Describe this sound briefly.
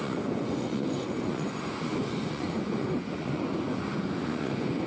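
Dassault Falcon three-engine business jet taxiing, its turbofan engines running at low power with a steady rumble and a faint high whine.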